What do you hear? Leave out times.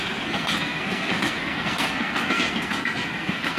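A train of passenger coaches running past close by, its wheels clicking rhythmically over the rail joints with a steady rumble underneath.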